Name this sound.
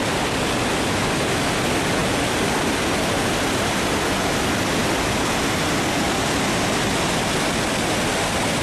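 stream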